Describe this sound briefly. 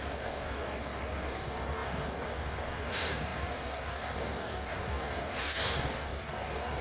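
EMD GT42ACL diesel-electric locomotive running with a steady engine drone as it pulls slowly away with its train.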